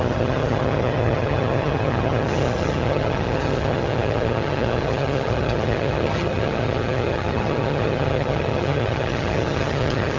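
Semi-truck's diesel engine running, heard from inside the cab: a steady low drone with no change in pace.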